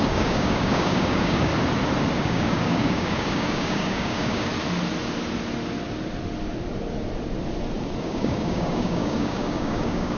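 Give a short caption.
Steady rushing sea surf and wind, swelling and easing slowly.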